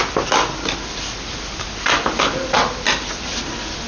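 Soft taps and rustles of tarot cards being handled and set down, a few in the first half-second and four more from about two seconds in.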